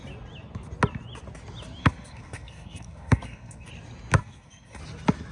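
A basketball bouncing on a concrete court, five sharp bounces about a second apart, as in a slow dribble.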